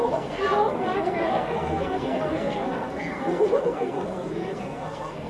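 Indistinct chatter of several people talking at once, overlapping voices with no single one standing out.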